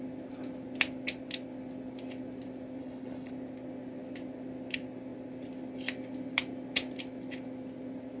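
Small sharp metal clicks from a key being turned back and forth in a cutaway lock as its internal parts move: three quick clicks about half a second in, then a few more scattered clicks later.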